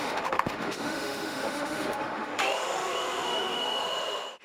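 TIG welding arc hissing with a few crackles on a pipe fitting; then, about two seconds in, a cordless drill with a socket running with a steady high whine as it tightens a pipe union. The drill stops for a moment near the end and starts again.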